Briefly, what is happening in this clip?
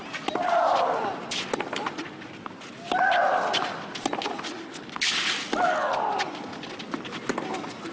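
Tennis rally on a clay court.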